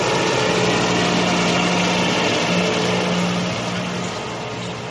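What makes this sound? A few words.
engine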